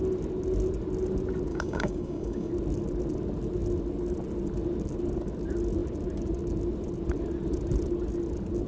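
Bicycle rolling along a tarmac lane, heard from the rider's own camera: a steady low rumble of wind on the microphone and tyre noise with a steady hum, and a couple of sharp clicks about one and a half seconds in.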